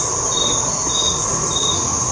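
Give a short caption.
Insects stridulating in a continuous high-pitched buzz.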